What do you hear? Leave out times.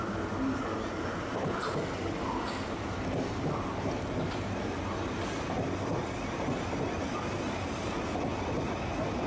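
A train running along the track through the station: a steady loud rumble of wheels on rails.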